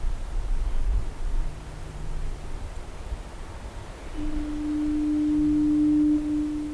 Buoy, Ucluelet, BC
Noises from distant buoy, boat and bird in fog
BC, Kanada, 7 June